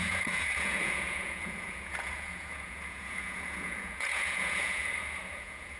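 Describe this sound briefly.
Ice hockey play: skate blades scraping and carving the ice, with frequent clacks of sticks and puck and several heavy thumps.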